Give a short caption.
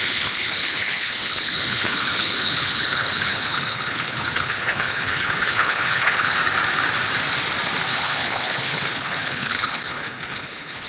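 Märklin H0 model trains running on metal M-track.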